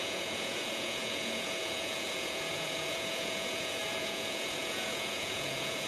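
Long-reach drywall sander with its dust-extraction hose, running steadily: an even hiss of motor and suction with a steady whine.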